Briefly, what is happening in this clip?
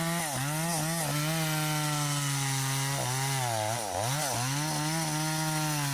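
Two-stroke Stihl chainsaw idling.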